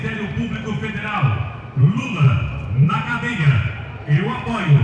Calçadão de Londrina: Manifestação: intervenção militar - Manifestação: intervenção militar / Manifestation: military intervention
Panorama sonoro: pequeno grupo de manifestantes nas proximidades da Praça Gabriel Martins, com apoio de um carro de som, discursava a favor de intervenção militar no Governo Federal, exaltava as ações do exército brasileiro durante a ditadura militar e a operação Lava Jato da Polícia Federal, distribuía panfletos e abordava pedestres para conversar acerca de seus ideais. Poucas pessoas demonstravam se interessar pela manifestação. Nas proximidades, um vendedor de água mineral anunciava seu produto.
Sound panorama: small group of demonstrators near Gabriel Martins Square, supported by a sound car, spoke in favor of military intervention in the Federal Government, exalted the actions of the Brazilian army during the military dictatorship and Lava Jato Operation of the Federal Police, distributed leaflets and approached pedestrians to talk about their ideals. Few people showed interest in the manifestation. Nearby, a mineral water vendor advertised his product.